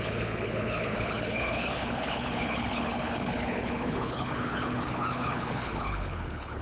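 Diesel engine of an International TD8G crawler dozer running steadily in the background, with a scattering of sharp crackles of brush and twigs close by.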